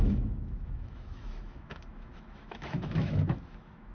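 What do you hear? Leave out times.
Firewood logs being lifted from a plastic cart and loaded into the firebox of an outdoor wood boiler.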